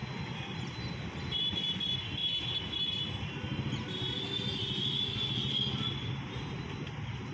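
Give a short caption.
Road traffic of motorcycles and scooters, engines running as they cross, with high-pitched vehicle horn toots a few times.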